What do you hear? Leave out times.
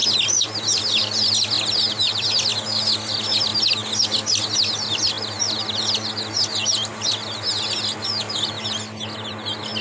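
A flock of week-old baby chicks peeping nonstop, many high-pitched peeps overlapping into a continuous chatter, over a steady low hum.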